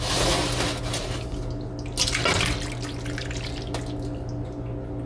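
Penne in tomato-cream sauce with sliced smoked sausage tipped from a pan into a glass baking dish, wet and plopping, with a sharp clatter about two and a half seconds in. A steady low hum runs underneath.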